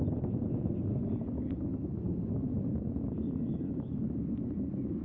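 Distant rumble of a United Launch Alliance Atlas V 541 rocket in ascent, its RD-180 main engine and four solid rocket boosters heard as a steady low rumble from miles away, with wind on the microphone.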